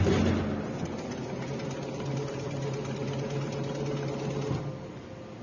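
Servo-driven hydraulic pump of a Chuan Lih Fa CLF-950TX injection molding machine running under load with a fast mechanical buzz. It starts with a loud surge, a low hum joins about one and a half seconds in, and it cuts off suddenly about four and a half seconds in, as one machine movement ends.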